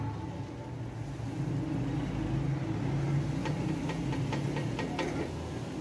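Tomato and green-chilli paste poured into hot oil in an aluminium pot, frying over a steady low mechanical hum. A few sharp clicks around the middle, from the plastic container being tapped against the pot.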